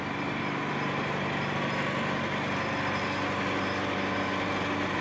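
An engine idling steadily, an even low hum that does not change.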